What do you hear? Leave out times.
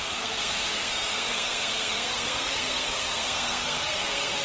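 Brushless motors and propellers of a QAV250 racing quadcopter whining in flight, heard from its onboard camera, with several tones rising and falling together as the throttle changes, over a steady rush of air.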